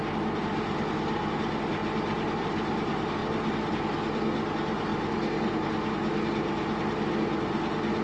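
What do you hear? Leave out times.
Shop-built circular sawmill running with its large blade spinning free between cuts, driven hydraulically off a tractor engine: a loud, steady mix of engine and whirring blade.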